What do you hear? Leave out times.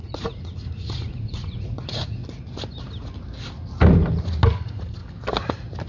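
Basketball shots.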